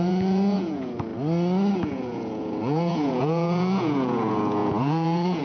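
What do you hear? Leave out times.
HPI Baja 5SC 1/5-scale RC truck's two-stroke petrol engine revving up and down as the throttle is worked, in repeated short blips.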